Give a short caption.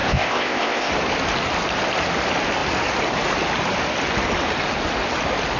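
Shallow creek rushing steadily over a gravel and rock bed, with a few brief faint knocks.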